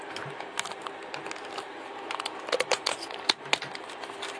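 Phone handling noise as the phone is fumbled and repositioned: a run of small clicks, taps and rustles from fingers on the phone's body near its microphone.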